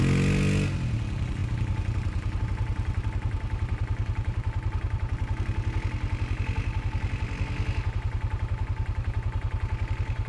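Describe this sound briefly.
Arctic Cat ATV engine running steadily with a deep rumble, heard from a camera on its front rack.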